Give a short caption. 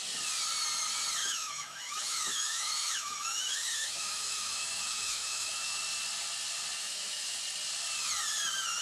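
Small electric motor driving a homemade string-loop cat toy, running with a steady high whine.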